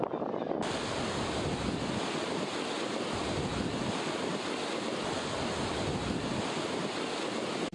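Fast-flowing river water rushing: a loud, steady hiss that cuts in abruptly about half a second in and cuts off just as suddenly near the end. A duller background noise comes before it.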